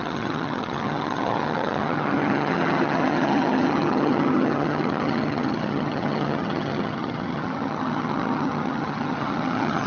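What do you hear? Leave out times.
Street traffic: motor vehicles driving past on an asphalt road.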